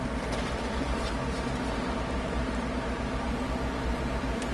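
Steady low hum with a constant hiss, with a couple of faint rustles as a paper booklet is handled.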